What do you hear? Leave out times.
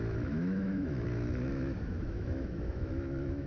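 Racing quad's engine revving hard under full throttle, its pitch repeatedly climbing, dropping back through gear changes, and easing off for corners, heard from a camera mounted on the quad.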